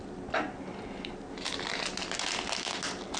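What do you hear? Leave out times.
Chopsticks tapping and scraping against a frying pan in a string of sharp, ringing taps while noodles are stirred.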